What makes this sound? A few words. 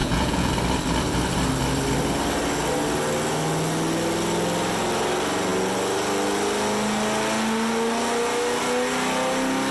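car engine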